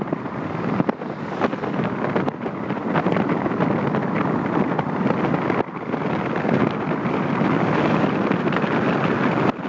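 Wind rushing over the microphone of a phone filming from a moving vehicle, mixed with road noise: a steady loud rush that dips briefly about five and a half seconds in.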